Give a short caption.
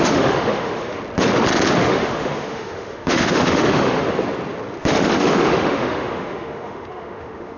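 Three Rainbow Twinkler fireworks cakes with 30 mm tubes firing together.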